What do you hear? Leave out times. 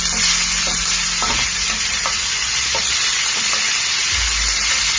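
Diced boiled pork belly and onions sizzling steadily in a hot skillet, stirred with a wooden spatula that knocks against the pan a few times.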